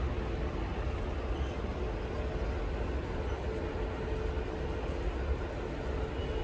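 Long goods train's wagons rolling along the rails: a loud, steady rumble with a faint steady tone held above it.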